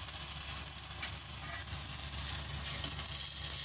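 Eggplant slices sizzling steadily in oil on a flat tawa griddle, with a couple of faint spatula scrapes as the slices are turned over.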